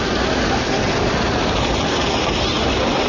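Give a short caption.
Steady outdoor background noise, heaviest in the low end.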